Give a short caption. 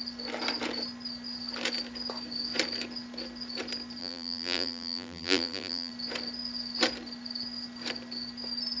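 Jeweled lacerta (ocellated lizard) biting and chewing a raw rabbit heart.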